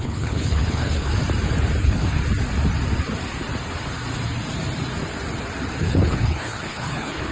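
Heavy rain and traffic on a flooded road, heard from a moving vehicle: a steady hiss of rain and tyres on water over a heavy, uneven low rumble, which surges louder about five and a half seconds in.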